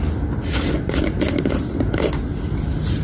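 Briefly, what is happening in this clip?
Plastic bait tub of maggots in sawdust being opened and handled.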